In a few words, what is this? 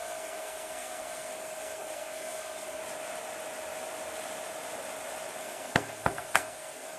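vacuum cleaner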